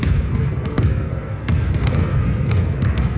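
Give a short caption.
Volleyballs being struck and bouncing on a hardwood gym floor: a string of sharp, irregular smacks in a large gym.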